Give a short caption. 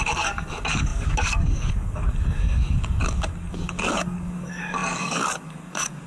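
Bricklaying at the wall: mortar is scraped and concrete blocks are handled and set, giving a string of short scrapes and knocks.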